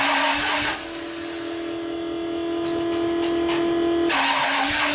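1968 Ford Torino engine running cold, heard at the tailpipe: a steady exhaust rush over a constant whine. About a second in the rush abruptly drops to a smoother, even hum that builds slightly, and the full rush comes back about a second before the end.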